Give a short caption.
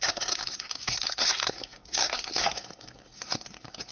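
A foil trading-card pack wrapper being torn open and crinkled by hand, a dense crackling rustle.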